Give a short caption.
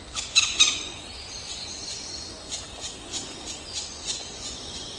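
Black woodpecker nestlings begging from the nest hole.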